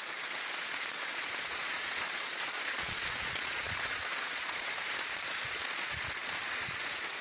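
Rain falling steadily as a dense, even patter, with a few low bumps around the middle.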